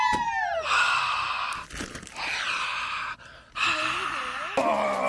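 Excited whooping and screaming voices: a long high 'woo' held for about a second and a half before falling off, then a rough, harsh scream for about two seconds, a brief lull near three seconds in, then more yelling.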